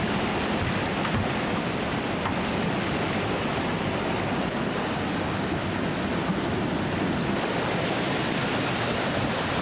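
River whitewater pouring over a waterfall and churning through a narrow rock gorge: a steady, loud rushing.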